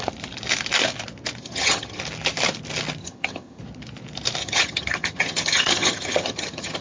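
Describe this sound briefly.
Trading-card pack wrappers of 2023 Legacy football cards being torn open and crinkled, one after another in irregular crackly bursts.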